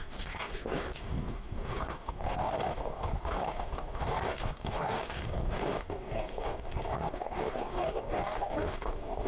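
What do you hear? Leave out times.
Dense, continuous crunching and chewing of powdery shaved ice coated in matcha powder, bite after bite with no pause.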